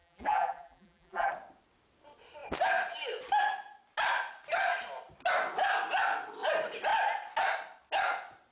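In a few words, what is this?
dog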